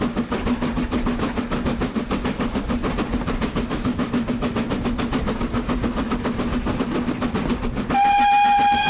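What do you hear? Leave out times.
A steam train running with a fast, even beat.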